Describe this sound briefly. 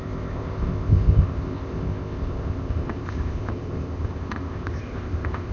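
New York City subway train rumbling, growing louder over the stretch.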